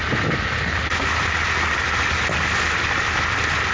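Water boiling in a wok with blocks of instant noodles in it: a steady bubbling hiss that grows slightly louder about a second in, with a few light clicks.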